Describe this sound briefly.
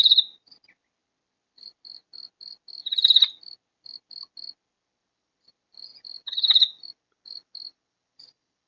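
Katydid calling.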